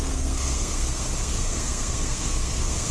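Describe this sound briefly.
Sleeper bus running along a mountain road, heard from inside the cabin: a steady deep rumble of engine and road with a constant hiss over it.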